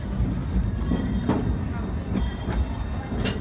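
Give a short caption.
Steam-hauled narrow-gauge passenger train running along its track, heard on board from the front car.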